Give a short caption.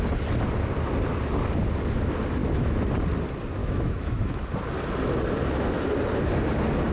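Motorcycle engine running at road speed as it travels, its note easing off briefly a couple of times and steadying again, with wind rushing over the microphone.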